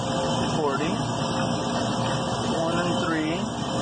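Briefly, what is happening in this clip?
Steady mechanical hum with a few fixed tones, from running refrigeration equipment on the site.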